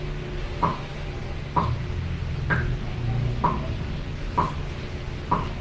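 Evenly spaced ticks, a little faster than one a second, over a low steady drone.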